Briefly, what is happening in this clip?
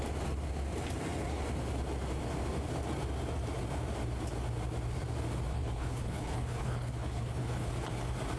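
Cabin noise of an ATR 72-500's twin Pratt & Whitney Canada PW127 turboprop engines and propellers during the landing rollout on the runway. A loud, steady drone whose low propeller hum shifts in pitch a couple of times.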